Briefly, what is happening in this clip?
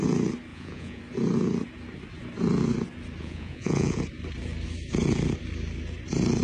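Russian blue cat purring close up.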